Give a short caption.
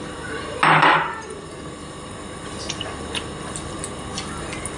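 Steel spoon stirring flour and water into a batter in a bowl: faint scraping and small clicks.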